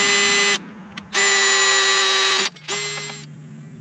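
Cordless drill boring a hole through a mower's painted metal panel, its motor running in three bursts with short pauses between: the first stops about three-quarters of a second in, the second runs for just over a second, the third is a brief blip near the end.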